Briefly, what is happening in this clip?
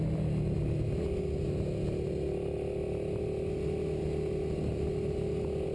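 Motorcycle engine running under way, heard from the bike itself.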